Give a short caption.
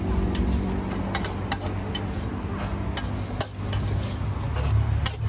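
Metal spatula clinking and scraping against a wok during stir-frying, in irregular sharp clicks over a steady low rumble.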